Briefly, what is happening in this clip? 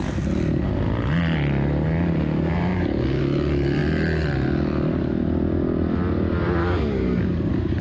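Dirt bike engine revving up and falling back again and again as it is ridden around a motocross track, heard up close from a camera mounted on the bike.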